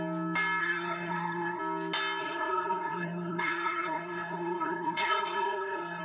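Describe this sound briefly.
Large church bell swinging and ringing, heard up close beneath it in the belfry.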